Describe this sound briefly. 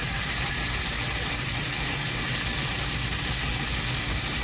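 Whole squirrel frying in hot olive oil in a cast iron skillet, a steady sizzle. The spatula works the meat.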